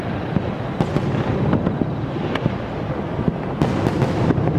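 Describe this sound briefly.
Aerial fireworks shells bursting in quick succession: a continuous rumble of booms with many sharp cracks layered over it.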